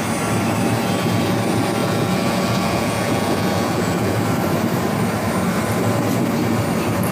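A motor running steadily, a constant drone made of several low tones over a steady hiss.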